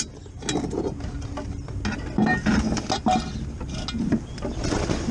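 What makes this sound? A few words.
power tool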